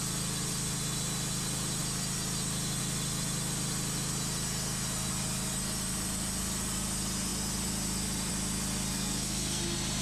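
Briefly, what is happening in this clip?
Wood-Mizer LT15 portable band sawmill running steadily, its motor and band blade sawing through a hard-maple log.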